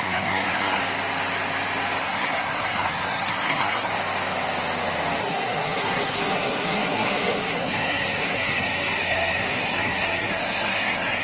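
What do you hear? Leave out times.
Heavily loaded logging truck's engine pulling hard at low speed through mud.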